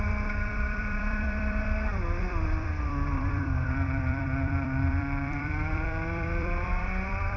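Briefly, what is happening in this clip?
Two-stroke TAG kart engine heard onboard at racing speed.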